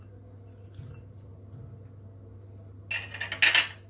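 Two short bursts of clinking and clattering about three seconds in, as a metal-rimmed jar and utensil knock against a steel mixing bowl. A steady low hum runs underneath.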